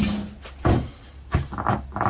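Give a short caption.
Unboxing a large cardboard box: packing tape being cut and torn, cardboard flaps and packing foam rustling and scraping, with irregular knocks.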